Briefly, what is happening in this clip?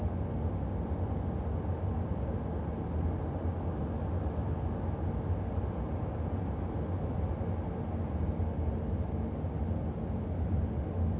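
Steady cabin noise of a jet airliner on final approach with flaps extended: a low engine drone under rushing air.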